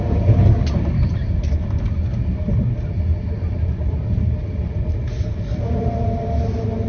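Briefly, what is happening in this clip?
Steady low rumble of an Enterprise passenger train's carriage running at speed, heard from inside the coach, with a few faint clicks from the wheels and running gear.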